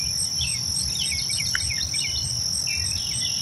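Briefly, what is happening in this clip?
Outdoor nature ambience: many short bird chirps and calls scattered throughout, over a steady high-pitched insect drone and a fast, evenly pulsing insect trill, with a low rumble underneath.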